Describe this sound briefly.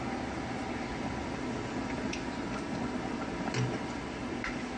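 A spatula scraping and knocking against a non-stick frying pan while stirring a cream sauce.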